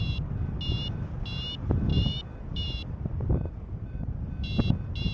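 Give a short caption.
Variometer app on a phone giving its climb tone while paragliding: five short high beeps in quick succession, a pause.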